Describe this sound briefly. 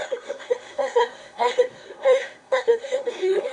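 A boy laughing in quick, repeated bursts of high-pitched giggles.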